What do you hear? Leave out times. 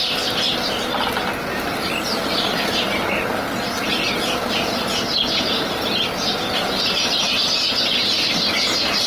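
House sparrows bathing in a shallow dish of water, their fluttering wings throwing up rapid bursts of splashing.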